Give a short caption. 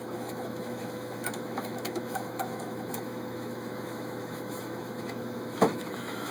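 Vintage Necchi Supernova Ultra sewing machine running steadily while stitching a decorative embroidery-cam pattern, with small mechanical clicks throughout.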